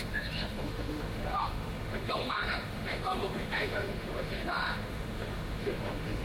牛稠河, Guanxi Township - In the river park
traffic sound, Bird call, In the river park, Hakka people, Factory noise
14 August 2017, ~17:00